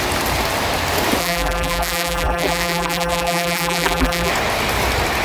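Light rain falling steadily, with a few sharp louder drips landing close by: one a little before the middle and two in quick succession about two-thirds through.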